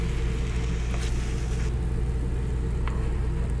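A steady low mechanical hum, engine-like, with a couple of faint light clicks about a second in and near the three-second mark.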